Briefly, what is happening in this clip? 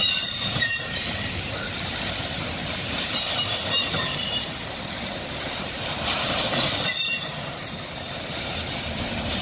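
Union Pacific intermodal freight train's double-stack container cars rolling past with a steady low rumble of wheels on rail.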